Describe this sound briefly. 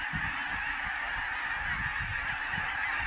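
A huge mixed flock of Canada geese and snow geese calling overhead, countless honks blending into one dense, unbroken din.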